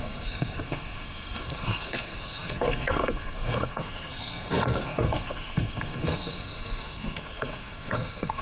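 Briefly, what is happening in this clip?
Insects droning steadily at two high pitches, with scattered clicks and knocks.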